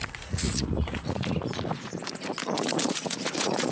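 Footsteps of a person walking: a run of short, irregular taps and scuffs.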